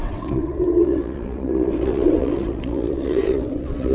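A bird calling in low, repeated phrases, with short breaks between them.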